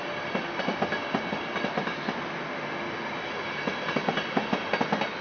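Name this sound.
passenger train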